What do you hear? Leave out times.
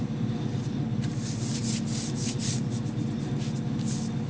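Hands smoothing and pressing a print glued with a glue stick down onto black paper: a series of brief dry rubbing swipes of palms over paper, over a steady low background hum.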